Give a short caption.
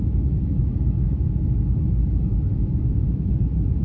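Steady in-flight cabin noise of an Airbus A320-232 heard inside the cabin: a deep, even rumble from its IAE V2500 engines and the airflow, with a thin steady tone above it.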